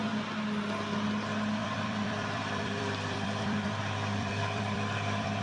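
Caterpillar D6R XL bulldozer's diesel engine running steadily at working revs as the dozer pushes earth with its blade.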